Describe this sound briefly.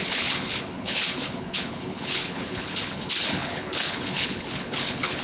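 Aluminium foil crinkling as it is handled, a string of uneven crackles and rustles.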